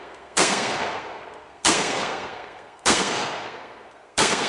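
Four shots from a small handgun, about a second and a quarter apart, each followed by a long fading echo.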